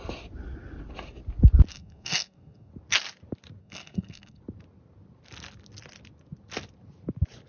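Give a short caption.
Paper crinkling and rustling as a paper medicine bag is handled.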